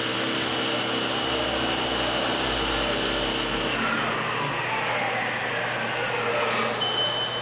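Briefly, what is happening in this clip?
Haas TM-1 CNC toolroom mill running its program: the CAT-40 spindle and axis drives wind up and down in pitch.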